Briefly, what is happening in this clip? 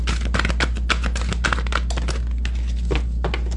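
Oracle cards shuffled by hand.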